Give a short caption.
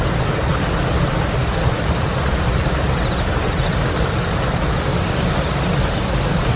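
Steady low rumble of distant road traffic.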